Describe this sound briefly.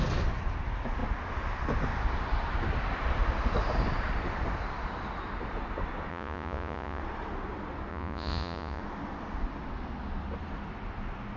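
Steady road and traffic noise.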